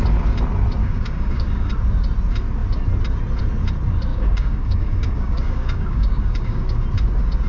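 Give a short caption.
Steady low rumble of a car idling while parked, heard from inside the cabin, with faint voices now and then.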